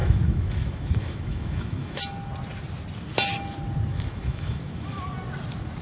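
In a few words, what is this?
tongs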